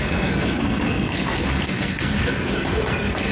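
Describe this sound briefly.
Freight train passing close by: its railcars rolling over the rails with a steady rumble and clickety-clack of wheels over rail joints.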